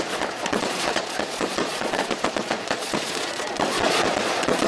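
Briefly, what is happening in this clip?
Fireworks display going off without pause.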